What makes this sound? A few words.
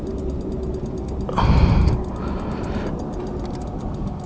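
breathing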